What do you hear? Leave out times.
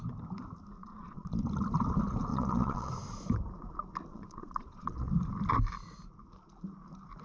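Scuba diver breathing through a regulator underwater: a short hiss on each inhale.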